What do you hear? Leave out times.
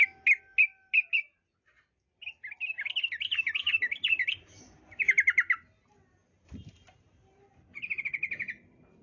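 Yellow-vented bulbul singing.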